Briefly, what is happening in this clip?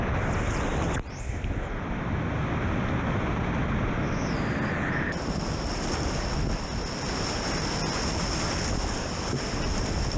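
Whitewater rapids rushing loudly around a kayak, heard close up from a camera on the boat, with spray hitting the camera housing.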